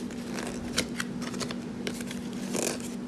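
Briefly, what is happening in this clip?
A stack of football trading cards being flipped through by hand, each card slid and snapped off the deck in irregular short crisp flicks. A low steady hum runs underneath.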